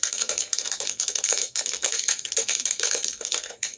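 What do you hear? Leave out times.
Typing on a computer keyboard.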